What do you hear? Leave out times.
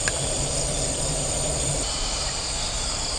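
Forest insects calling in a steady chorus of high-pitched drones.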